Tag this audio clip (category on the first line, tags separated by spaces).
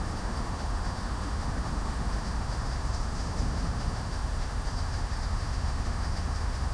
Soundscapes > Nature
meadow natural-soundscape nature raspberry-pi soundscape